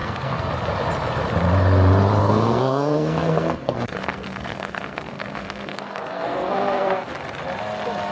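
Rally car accelerating hard past on a wet gravel stage: the engine note climbs steeply, drops sharply about three and a half seconds in, then holds a steadier lower note as it pulls away. Near the end the next rally car's engine is heard rising as it approaches.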